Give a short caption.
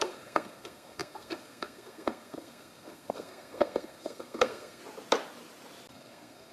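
Clear acrylic side-wall panels and plastic support pieces of a small turtle tank being handled and fitted into place: irregular clicks, taps and knocks of plastic on plastic.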